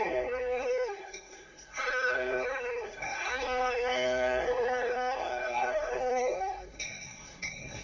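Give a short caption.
MBTA commuter diesel locomotive sounding its multi-note air horn in the grade-crossing pattern: two long blasts, a short one and a final long one, as it approaches the station. Before that.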